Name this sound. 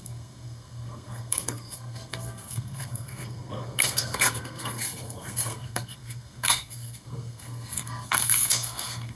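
scissors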